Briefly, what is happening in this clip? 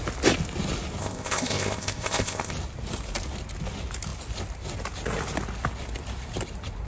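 Gloved hand wiping and scraping snow off a car window.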